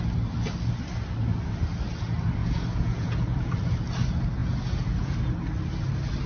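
A steady low hum over a rumble, with a few faint short rustles.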